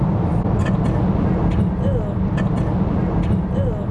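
Steady low road rumble inside a moving car's cabin, from tyres and engine at highway speed, with a few faint brief vocal sounds over it.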